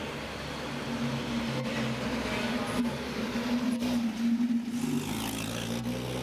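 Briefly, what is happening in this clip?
Austin-Healey 100/4 BN2's four-cylinder engine running as the car drives past at low speed.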